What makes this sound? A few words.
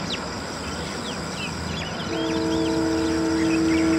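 horn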